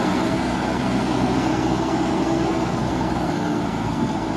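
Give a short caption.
JCB backhoe loader's diesel engine running under load as its front bucket pushes soil and gravel.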